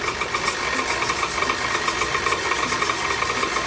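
Electric mixer running steadily at one speed, a fast even whirring, beating butter and sugar into a clumpy cookie-dough base.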